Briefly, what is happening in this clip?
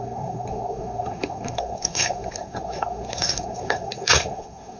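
Slime being squeezed and stretched by hand, giving sharp pops and clicks as trapped air bursts. There are a few single loud pops.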